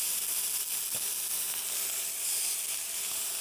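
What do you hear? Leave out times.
Escalopes of duck foie gras sizzling as they sear in a hot frying pan.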